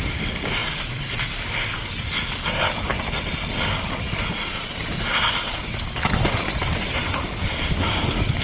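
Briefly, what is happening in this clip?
Mountain bike riding fast down a dirt forest trail: tyre noise over dirt and loose stones and the bike rattling, over a steady low rumble of wind on the microphone.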